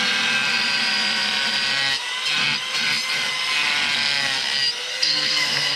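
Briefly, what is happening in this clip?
Electric angle grinder running steadily, its disc grinding down a cow's hoof during hoof trimming: a high motor whine over a rasping grind.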